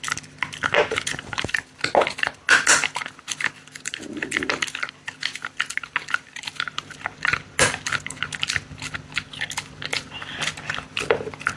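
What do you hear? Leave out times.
Shiba Inu chewing a dry treat close by, a run of crisp crunches and wet chewing clicks, with a few louder crunches along the way.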